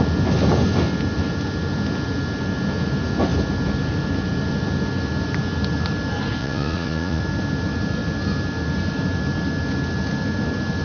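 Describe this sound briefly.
Inside an electric multiple-unit commuter train leaving the station.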